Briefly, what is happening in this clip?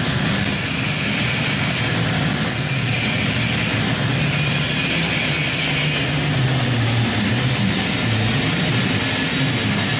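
Electric arc welding a circumferential seam on a pipe turned by a welding positioner.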